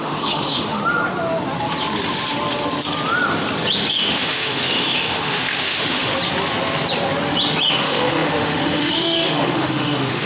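Wild birds calling in woodland: many short high chirps repeat throughout, with a few brief rising notes near the start, over a steady background hiss. Scattered brief clicks or rustles come in between.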